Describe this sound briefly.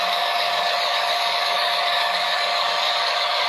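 HO scale model diesel locomotives running past on the track: a steady mechanical whir and rattle from the motors, gears and wheels, with a thin whine held at one pitch.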